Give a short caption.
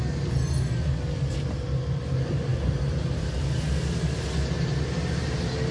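Steady low rumble of a car driving on a road, with a faint whine that rises and falls in pitch several times as the speed changes.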